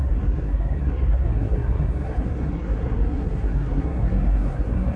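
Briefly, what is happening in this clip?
Steady low road and engine noise heard from inside a moving car's cabin.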